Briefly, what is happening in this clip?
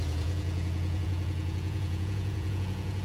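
Freshly rebuilt Ford 360 FE V8 running in a Dentside pickup, its pitch rising and falling.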